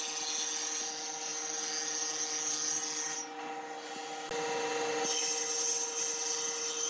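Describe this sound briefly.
An electric power tool working wood. Its motor hum is steady, with a rasping cutting or sanding noise over it that comes and goes as the tool bites and eases off.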